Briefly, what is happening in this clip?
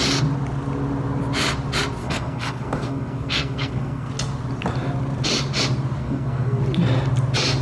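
A man crying quietly: irregular sniffles and gasping breaths, several of them, over a steady low hum.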